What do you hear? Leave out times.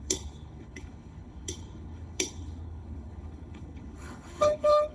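Miniature railway locomotive's horn giving two short toots.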